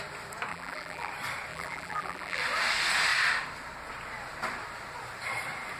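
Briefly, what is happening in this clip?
A man breathing hard against the burn of a raw Carolina Reaper chilli.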